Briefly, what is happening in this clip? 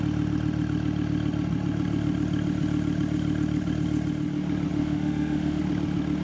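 2014 SRT Viper GTS's 8.4-litre V10 idling steadily, its note shifting slightly a couple of times.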